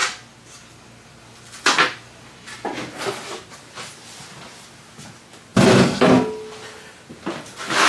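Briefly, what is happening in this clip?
Kitchen handling sounds: a few sharp crinkles and clicks from an aluminium foil tray as floured cutlets are laid into it.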